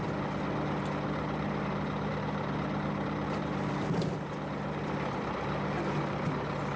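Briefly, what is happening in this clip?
Scania truck's engine running steadily to drive the hydraulics of its truck-mounted timber crane while the grapple loads split firewood, with a few sharp knocks of wood on wood.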